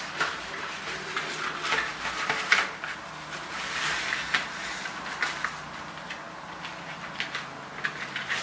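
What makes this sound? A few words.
plastic film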